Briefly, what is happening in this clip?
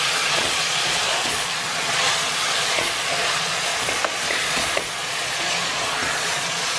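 Raw mutton pieces sizzling in hot oil and masala in a metal pot while a spatula stirs them, with scattered scrapes and taps of the spatula against the pot. A faint steady hum runs underneath.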